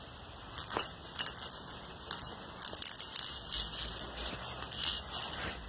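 Light metallic jingling and clicking in irregular clusters, from about half a second in until near the end, as the cat moves close to the microphone.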